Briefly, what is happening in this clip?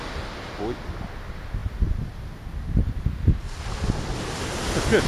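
Waves breaking and washing on a shingle beach, the surf swelling and easing, with wind buffeting the microphone.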